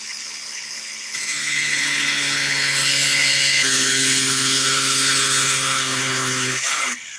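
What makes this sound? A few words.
angle grinder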